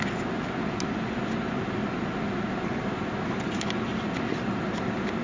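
Steady low rumbling background noise, with a few faint clicks scattered through it.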